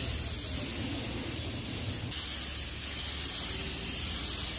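Compressed-air paint spray gun spraying silver paint onto a repaired car door panel: a steady hiss with a brief catch a little past two seconds in, over a low steady hum.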